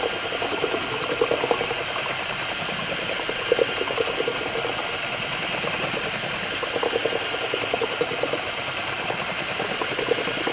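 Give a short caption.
Electric drill with a mixing paddle running at a moderate, steady speed, stirring two-part water-based epoxy primer in a bucket: a steady motor whine with small scattered knocks from the paddle in the bucket.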